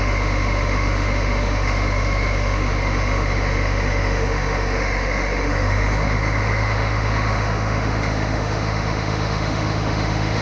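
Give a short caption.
Caterpillar 14G motor grader's six-cylinder diesel engine idling steadily.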